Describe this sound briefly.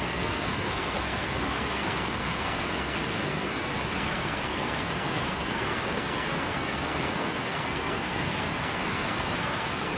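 Shallow river rushing over rocks and stones: a steady, even rush of water.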